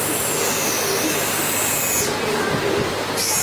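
Optician's electric lens-grinding machine running with a steady drone and a high grinding hiss. The hiss drops out for about a second past the middle, then comes back.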